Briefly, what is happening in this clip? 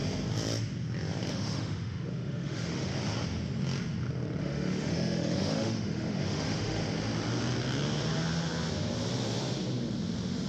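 Several sport quad engines racing on a dirt oval, revving up and easing off over and over, so the engine note keeps rising and falling as they pass.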